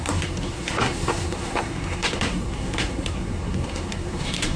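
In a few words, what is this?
keyboard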